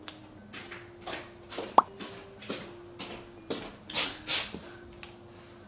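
Coffee grinder parts being handled and cleaned: a quick run of light clicks, taps and brushing strokes, two or three a second, with one sharp clink about two seconds in.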